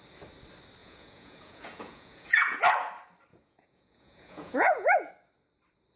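Dog barking at shadows on a wall: two barks about two seconds in, then two more quick barks about two seconds later.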